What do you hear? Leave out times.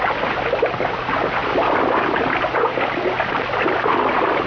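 A wild stallion splashing through a stream, a steady rush of churned water.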